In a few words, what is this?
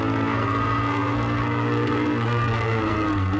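rally car engine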